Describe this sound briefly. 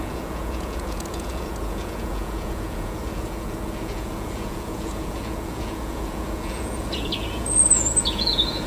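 Colas Rail track tamping machine DR 73936 running slowly on the line, its diesel engine hum growing steadily louder as it approaches and draws alongside.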